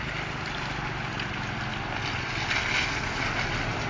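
An engine running steadily in a low, even drone, with wind on the microphone.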